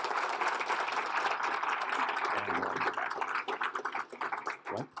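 Audience applauding: dense clapping that thins to a few scattered claps and stops about five seconds in.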